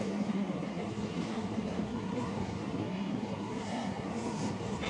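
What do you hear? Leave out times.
Passenger train running, heard from inside the carriage.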